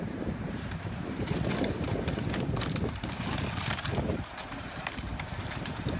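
Tracked excavator running as its bucket tears into a wood-frame house: a loud rumble of splintering and collapsing timber with many sharp cracks and snaps. The crashing eases about four and a half seconds in.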